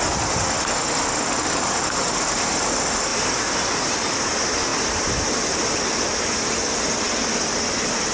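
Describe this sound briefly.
Steady chorus of insects, a continuous high trilling, over an even background hiss, with a few faint clicks.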